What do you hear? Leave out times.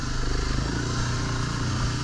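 ATV engine running steadily while riding a rough dirt trail, with a few sharp knocks and rattles from the machine going over bumps.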